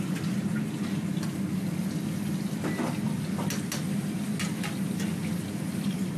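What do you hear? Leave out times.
Coconut-milk soup bubbling and sizzling in a wok over a gas burner, over a steady low hum.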